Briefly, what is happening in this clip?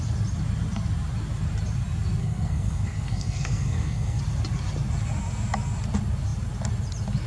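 Outdoor ambience.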